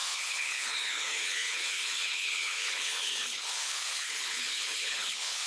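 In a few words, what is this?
angle grinder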